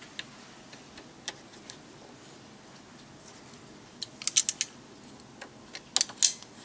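Sharp clicks from locking pliers working the clamp of the radiator overflow tank hose as it is reconnected. A few faint ticks come first, then a quick run of four or five clicks about four and a half seconds in and three more near the end.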